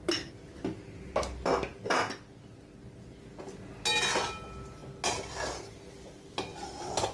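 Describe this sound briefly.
A perforated metal slotted spoon scraping and knocking against a metal kadhai while stirring thick suji and banana halwa. The sound is a run of irregular clinks and scrapes over a faint steady hum.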